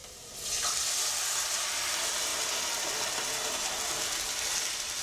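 Chicken, carrots and peas in their cooking water poured into a hot pan of oil-fried onions and spices, the liquid hissing and sizzling hard as it hits the hot oil. The steady hiss starts about half a second in.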